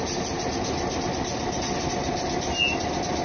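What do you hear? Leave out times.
Diesel locomotive engine idling steadily while the locomotive is turned on a railway turntable.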